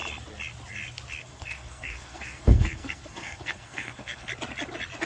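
Ducks quacking over and over in short calls, about three a second, as they come close expecting food. A single low thump sounds near the middle.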